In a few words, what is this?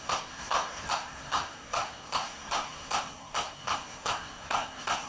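golf club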